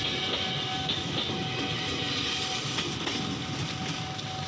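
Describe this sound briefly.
Electric commuter train passing close by, its wheels rumbling and clattering over the rail joints.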